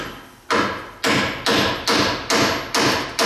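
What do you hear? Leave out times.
Hammer blows on steel tooling while a new ball joint is driven into the steering knuckle. A few separate strikes come first.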